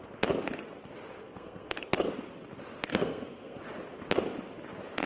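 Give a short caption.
A 300-shot fireworks cake firing its shots in sequence.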